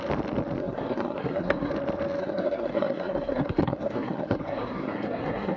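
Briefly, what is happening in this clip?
An engine running at a steady speed under a dense rush of noise, with a few sharp knocks along the way.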